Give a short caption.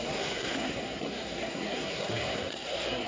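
Ice hockey skates scraping and carving on the rink ice, with a few sharp clacks of sticks and puck.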